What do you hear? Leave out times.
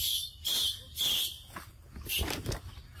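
Macaque biting and chewing a piece of yellow fruit close up.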